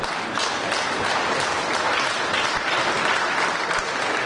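Audience applause: many people clapping together. It starts abruptly, holds steady and thins out at the very end.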